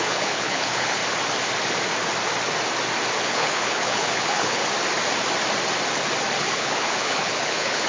Golden, South Tipperary, Co. Tipperary, Ireland - River Suir Movement at Golden
Sounding Lines is a visual art project by Claire Halpin and Maree Hensey which intends to encourage participants to navigate and encounter the River Suir in an innovative and unexpected way. Communities will experience a heightened awareness and reverence for the river as a unique historical, cultural and ecological natural resource. It is designed to take you places you might not otherwise go, to see familiar places in a new light and encourage a strong connectivity to the River Suir through sound and visuals.
This project was commissioned by South Tipperary County Council Arts Service and forms part of an INTERREG IVB programme entitled Green and Blue Futures. South Tipperary County Council is one of the partners of this European Partnership Project.
29 October 2013, 14:28